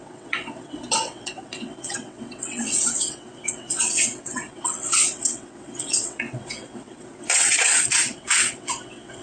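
Wooden spatulas stirring and scraping through thick, saucy pork stew in a stainless steel pot, with wet squelches and irregular clacks against the pot. A louder run of knocks comes about seven and a half seconds in.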